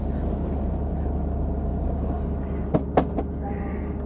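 Helicopter running on the ground with its rotor turning, heard from inside the cabin as a steady low hum and rush. A few sharp clicks about three seconds in, from a seat-belt buckle being handled and latched.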